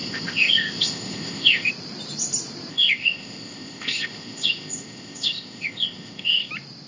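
Birds chirping and calling: many short chirps and quick whistled slides, irregularly spaced, over a steady high-pitched whine and a faint low hum of outdoor ambience.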